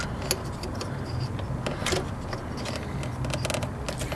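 Scattered small clicks and light metallic taps of ignition-coil parts, connectors and tools being handled and fitted by hand, over a faint steady low hum.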